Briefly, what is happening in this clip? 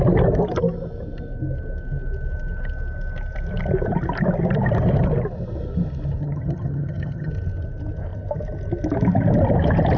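Scuba diver breathing underwater through a regulator.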